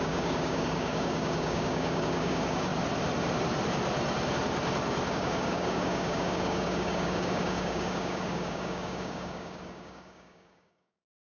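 Loud, steady engine-room machinery noise: running machinery with a steady hum and a fast low throb, fading out near the end.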